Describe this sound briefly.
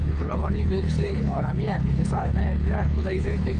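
Motor scooter being ridden, its engine and a steady low wind rumble on the microphone running throughout, with people's voices over it almost all the way through.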